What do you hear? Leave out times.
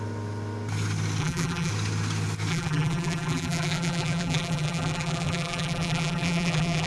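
Combine harvester running steadily with a low engine drone.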